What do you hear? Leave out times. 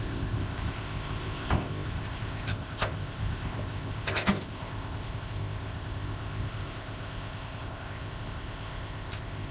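Heavy excavator diesel engines running steadily.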